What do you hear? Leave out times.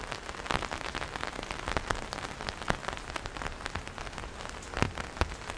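Steady rain falling on an umbrella held overhead: a constant hiss with many sharp, separate drop hits on the canopy.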